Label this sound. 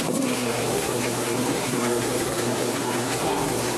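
marker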